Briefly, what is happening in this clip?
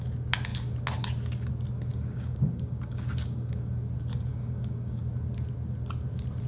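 Clear slime being handled in and tipped out of a small plastic tub: scattered sticky clicks and crackles from the slime and the flexed plastic container, over a steady low hum.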